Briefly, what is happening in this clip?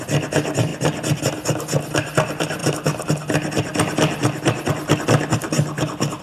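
Spokeshave taking quick, repeated scraping strokes across a hardwood axe handle, tapering its shoulder.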